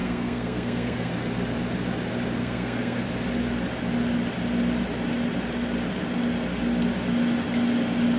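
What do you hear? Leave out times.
Commercial dishwasher running: a steady electric motor hum over an even rushing noise.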